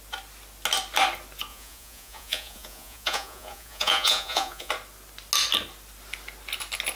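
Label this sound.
hand file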